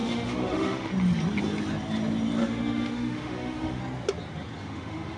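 A motor vehicle's engine running close by, its pitch dipping and rising, then dying away about four seconds in, where there is one sharp knock.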